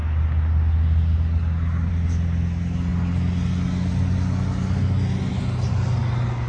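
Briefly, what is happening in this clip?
Highway traffic passing close by: heavy trucks' diesel engines and tyre noise swell and fade as each vehicle goes past.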